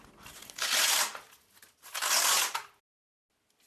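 Two short rustles of a nylon placard and its hook-and-loop panels being handled, each about half a second long.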